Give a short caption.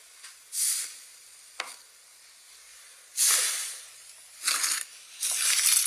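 Slime being squeezed, kneaded and stretched by hand, crackling and popping in bursts of many quick clicks.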